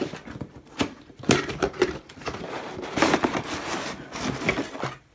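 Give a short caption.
Cardboard train-set box being handled and its lid slid off, with irregular scraping and rustling of card.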